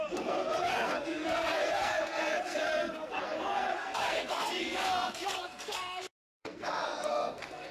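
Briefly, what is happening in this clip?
A crowd of marchers shouting protest slogans together in loud repeated phrases.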